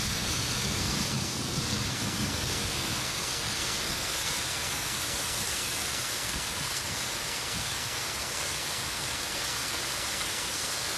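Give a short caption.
Heavy downpour falling steadily in a thunderstorm.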